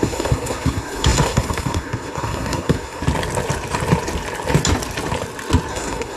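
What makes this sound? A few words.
hand mixer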